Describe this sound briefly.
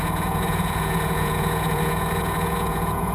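Cessna light aircraft's piston engine and propeller running steadily in flight, heard from inside the cabin.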